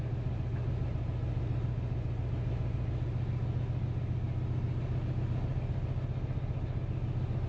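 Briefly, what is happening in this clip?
An engine idling steadily, a loud, even low hum that does not change.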